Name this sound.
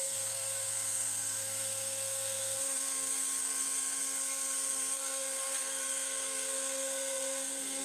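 CNC router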